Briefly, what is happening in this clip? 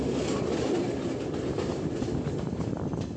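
Sri Lanka Railways Class S14 diesel multiple unit running at speed, heard from inside at an open window: a steady loud rumble of wheels on rails with a constant clatter over the rail joints.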